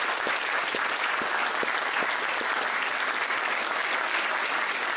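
Wedding guests applauding steadily, with a few nearby claps standing out.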